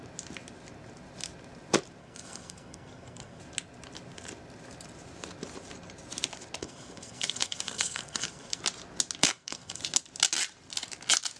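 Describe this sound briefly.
Paper and tape wrapping crinkling and tearing as a small package is unwrapped by hand.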